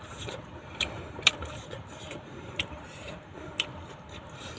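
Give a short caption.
A person eating with their hands: faint, irregular clicks and small smacks from picking kernels off a corn cob and chewing.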